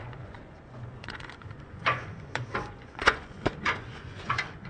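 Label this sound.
cordless ratchet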